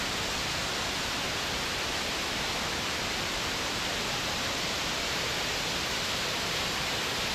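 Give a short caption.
Loud, steady rush of a waterfall.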